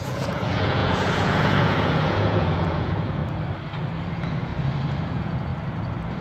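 Vehicle noise: a steady low engine hum with a rush of road noise that swells about half a second in and slowly fades, as of a vehicle passing by.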